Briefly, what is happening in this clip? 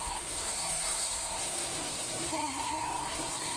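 Sawmill saw cutting through a large trembesi (rain tree) log, running steadily under load. Its pitch sags and recovers again and again as the blade bites into the wood.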